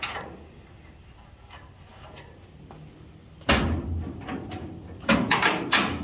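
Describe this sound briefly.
Sheet-metal clunks and rattles as a steel inner wheel tub is shifted against the Bronco's body and bolted in place.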